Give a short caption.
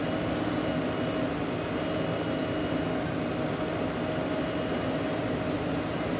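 Diesel engines of a JCB 3DX backhoe loader and a farm tractor running together as a steady drone. A thin whine above it wavers slightly in pitch.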